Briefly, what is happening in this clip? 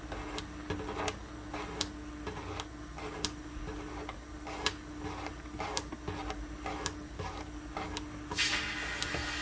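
Experimental sound-piece texture.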